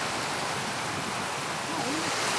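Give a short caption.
Shallow seawater washing over a sandy shore.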